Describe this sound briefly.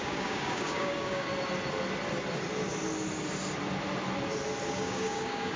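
Comeng electric suburban train pulling away from the platform: a steady rumble of wheels on rail with whining tones that glide down.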